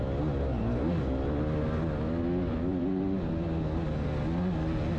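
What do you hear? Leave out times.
Off-road motorcycle engine heard from a camera mounted on the bike, its note rising and falling continuously as the throttle works.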